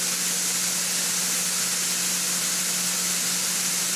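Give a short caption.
Steady, loud machinery noise in a grain receiving pit: a constant hum under a strong hiss. Shelled corn runs out of a hopper-bottom trailer's gates into the grated pit.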